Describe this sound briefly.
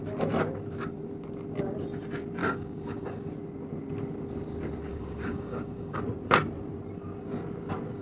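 Knife cutting brown bread on a chopping board: scattered rasping strokes and light knocks of the blade on the board.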